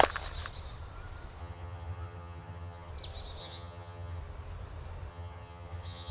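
Small songbirds singing faintly in a forest: a rapid trill of high notes and a few short falling calls. Two sharp knocks in the first half-second, and the sound cuts off shortly before the end.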